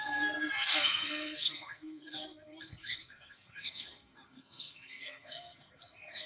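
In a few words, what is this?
rooster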